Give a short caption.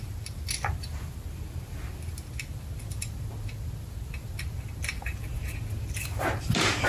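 Small clicks and taps of a hand screwdriver and bolts against the metal of a Hi-Blow air pump as a new diaphragm is bolted onto the motor block.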